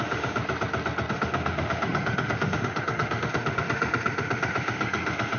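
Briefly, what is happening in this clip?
Fishing boat's engine running steadily under way, a fast even chugging.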